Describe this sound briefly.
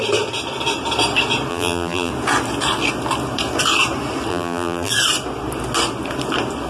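Steel spoon stirring a watery bean curry in an aluminium kadai, clinking and scraping against the pan a dozen or so times at irregular intervals, over a steady low hiss.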